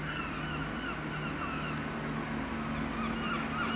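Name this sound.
birds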